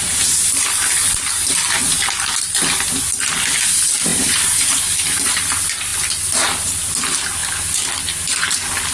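Green mussels sizzling in a hot pan while a spatula stirs them, the shells clattering and scraping against the pan. The stirring starts about half a second in, and the sizzle gets louder from there.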